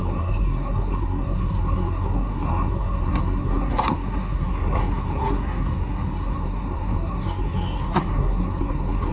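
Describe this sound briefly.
JCB 3DX backhoe loader's diesel engine running steadily, with scattered sharp knocks and clanks through it.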